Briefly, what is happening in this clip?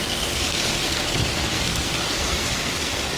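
Heavy rain pelting the roof and windshield of a 2010 Toyota Camry, heard from inside the cabin while driving, with the car's road noise underneath.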